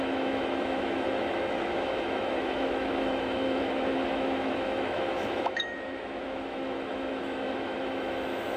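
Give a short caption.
An electric motor hums steadily under a few light metallic clicks from the hose fittings and gauge valves being handled.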